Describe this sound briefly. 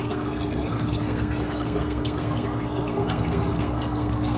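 Water trickling and splashing steadily from a return pipe into a plastic cooler used as a fish tub, with a steady low hum underneath.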